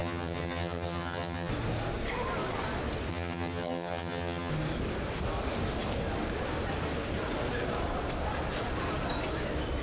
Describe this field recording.
inside the festival circus tent at the 39th moers festival - audience atmosphere and an announcement, soundmap nrw - topographic field recordings and social ambiences